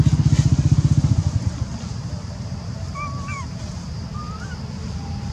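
Motorcycle engine running with a steady low pulsing beat, loud for about a second and a half, then falling away to a lower rumble. A few short, high, wavering squeaks come around the middle.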